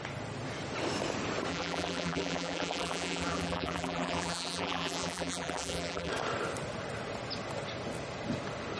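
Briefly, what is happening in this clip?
Crows cawing in open countryside.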